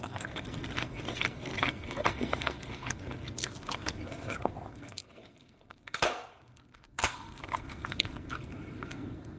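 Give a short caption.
Close-miked eating of sauce-coated king crab and lobster: wet chewing, biting and smacking mouth sounds in quick, clicky succession.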